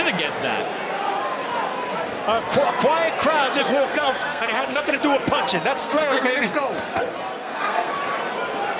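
Ringside sound of a live professional boxing bout: voices shouting from the corners and crowd, with scattered sharp thuds of punches landing.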